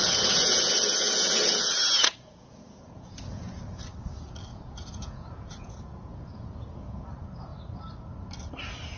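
Cordless drill running at speed, boring a small pilot hole into brick, then stopping abruptly about two seconds in. After it, a few faint clicks over low background noise.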